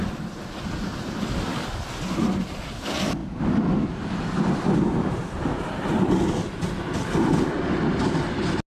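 Wind buffeting the microphone over the rumble and hiss of a moving dog sled running on snow. The sound is steady with a pulsing low rumble and cuts off suddenly near the end.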